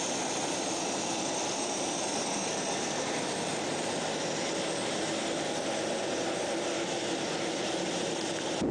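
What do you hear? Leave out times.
Jet airliner engines running, heard in the open on the apron as a loud hissing whine.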